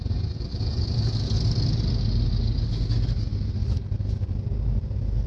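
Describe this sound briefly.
Steady expressway traffic noise heard from a moving vehicle: a low road rumble under tyre and wind hiss.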